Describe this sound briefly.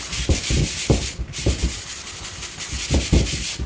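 Hand sanding the side table's surfaces with a sanding block: a steady rasping scrub of sandpaper on the panel.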